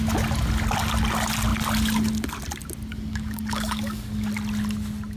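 A hooked bluegill splashing and thrashing at the water's surface beside the boat as it is reeled in: many short, irregular splashes. A steady low hum runs underneath.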